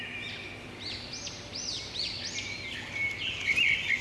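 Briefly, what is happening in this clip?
Small birds chirping in quick runs of short rising-and-falling notes, in bouts that come and go.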